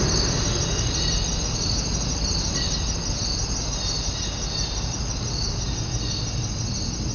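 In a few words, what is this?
cricket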